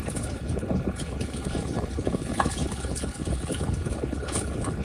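Fishing boat's engine running steadily, a low drone with a faint steady whine above it and scattered small clicks and knocks.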